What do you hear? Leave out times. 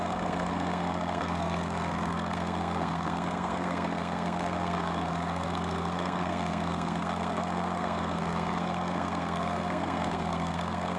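Allis-Chalmers WD45 tractor's six-cylinder diesel engine running steadily under load as it pulls a plow through the ground.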